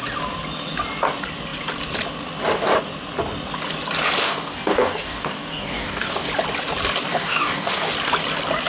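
Soapy water sloshing and dribbling in a plastic basin as a puppy is washed by hand, with a few short, sharper splashes about one, two and a half and four and a half seconds in.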